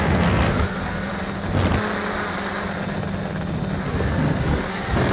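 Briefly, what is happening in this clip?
Quadcopter's four 2212 1000KV brushless motors and propellers humming steadily, recorded by the drone's onboard camera.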